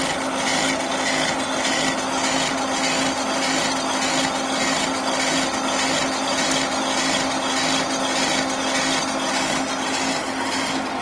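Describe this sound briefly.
Slitting saw on a horizontal milling machine cutting through aluminium plate at about 100 RPM with a slow feed: a steady sawing grind with a regular pulse, over a constant motor hum. The cut is lubricated with WD-40, and the cutter runs with some runout.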